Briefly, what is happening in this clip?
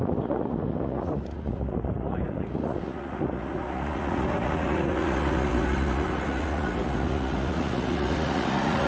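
Diesel passenger train passing close along a station platform.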